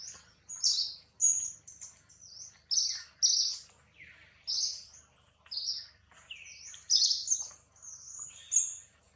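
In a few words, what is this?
bird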